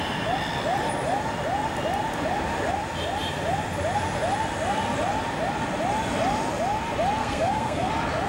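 Emergency vehicle siren in a fast yelp, short rising-and-falling sweeps about three a second, over steady broad background noise.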